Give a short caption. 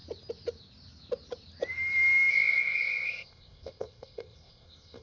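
Aseel chickens clucking in short calls scattered throughout.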